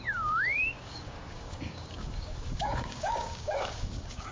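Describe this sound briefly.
Puppies yipping in play.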